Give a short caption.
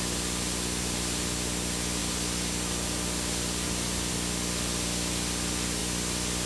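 Steady static hiss with a low steady hum underneath, from a blank stretch of videotape playing back after the recording has ended.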